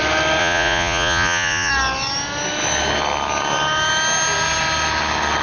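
Radio-controlled model airplane engine running at a high pitch. About two seconds in, the pitch dips and then climbs back.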